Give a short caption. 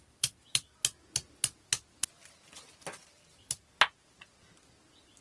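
Stone pestle pounding garlic and spices in a stone mortar.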